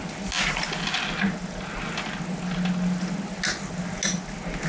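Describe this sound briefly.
Screwdriver turning out the screws that hold a heatsink to a Sinclair QL circuit board.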